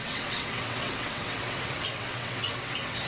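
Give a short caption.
Whole spices (bay leaves, dry red chilli, garam masala) sizzling in hot mustard oil in an aluminium kadai, with a metal spoon clinking and scraping against the pan several times as they are stirred.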